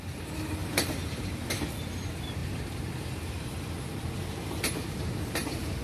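Passenger carriages rolling slowly along the track: a steady low rumble, with the wheels clacking over rail joints in pairs, twice.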